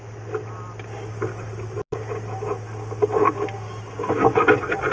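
Drain inspection camera head and push rod scraping and rubbing inside a stormwater drain against a blockage it cannot get past, over a steady low hum. The scraping grows louder and busier about four seconds in.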